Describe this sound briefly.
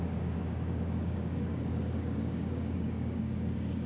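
Heavy diesel truck engines running in a steady low drone.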